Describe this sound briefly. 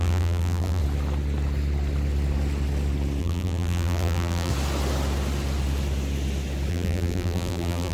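Small ocean waves breaking and washing up on a sandy beach, the surf swelling and fading several times over a steady low rumble.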